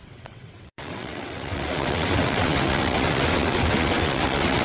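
After a quiet first second, a steady rushing of floodwater running fast down a street.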